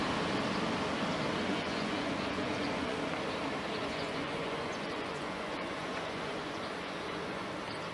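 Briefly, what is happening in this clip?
DB class 112 electric locomotive and its regional train pulling out of the station, the running and rail noise fading steadily as it moves away.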